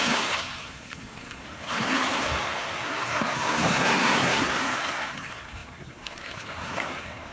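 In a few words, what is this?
waves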